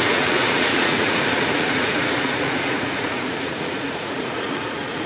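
Wooden-bodied heritage passenger carriages rolling past on the track, a steady rumble of wheels on rail that slowly fades as the train moves away.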